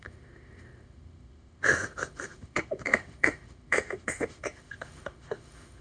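A woman laughing: a run of short, breathy bursts starting about one and a half seconds in and lasting a few seconds.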